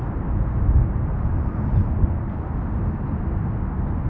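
Low, gusty rumble of wind buffeting the camera microphone outdoors.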